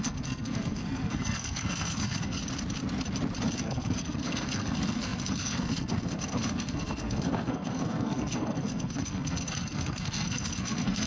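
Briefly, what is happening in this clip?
Wind buffeting the microphone, a steady low rumble, over the crackling rattle of board wheels rolling on the hard dry lakebed.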